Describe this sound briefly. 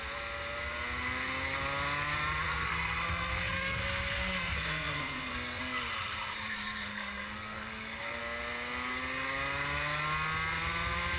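Two-stroke racing kart engine heard onboard at race pace, its pitch climbing on the straights and falling under braking into the corners, several times over.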